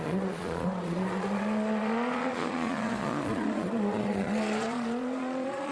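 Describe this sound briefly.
Historic rally cars running flat out on a tarmac stage. The engine note climbs and drops repeatedly as the revs rise and fall, with no let-up in loudness.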